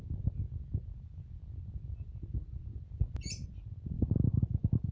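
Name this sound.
parrot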